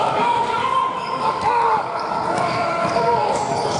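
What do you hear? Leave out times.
Basketball game in an echoing gym: a ball bouncing on the hardwood court, with players and coaches shouting across the hall.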